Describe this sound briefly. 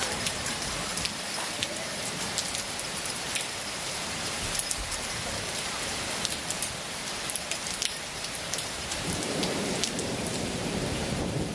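Heavy rain falling steadily, with a fine crackle of close drops over the hiss. Low rumbles of thunder swell and fade several times.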